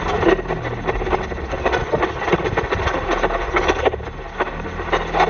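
Spirit box sweeping through radio stations, played through a speaker box: a continuous choppy stream of static and clipped scraps of broadcast sound, used to listen for spirit voices.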